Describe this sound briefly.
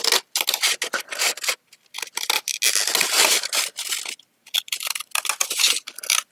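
Small scissors cutting around a circle in white cardstock: a run of irregular crisp snips with the sheet rustling, broken by a couple of short pauses.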